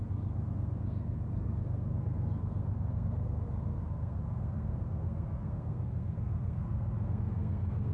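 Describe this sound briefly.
Low, steady diesel engine drone from the approaching freight train's lead BNSF GE locomotives.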